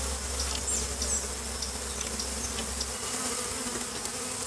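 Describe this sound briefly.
Honey bees of a queenless colony buzzing in a steady hum around the opened hive.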